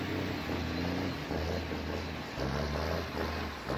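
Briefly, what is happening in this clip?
Heavy diesel engine of a loaded Mack log truck running under load, its pitch stepping up and down.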